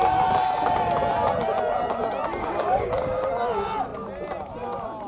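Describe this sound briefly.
Spectators on the touchline shouting and cheering, with one long, slowly falling yell over the others and some sharp claps.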